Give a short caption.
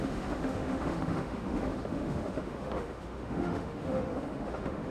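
Tatra trams running past on street track: a steady rumble of steel wheels on the rails.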